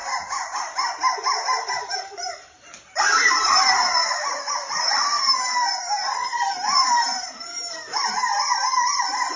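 Rubber chicken toys held in the mouth and blown through, squawking in long wavering squeals, with a short pause about two and a half seconds in.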